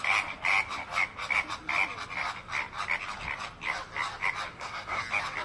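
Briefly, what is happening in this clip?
A flock of greater flamingos calling together.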